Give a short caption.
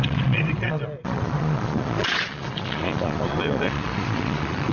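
Baseball bat striking pitched balls in a batting cage.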